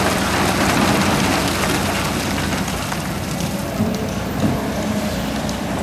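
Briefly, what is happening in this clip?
Hitachi excavator's diesel engine running steadily, a constant low drone, while sand and gravel pour from its bucket over a steel screen into a dump truck bed with a grainy, rushing hiss.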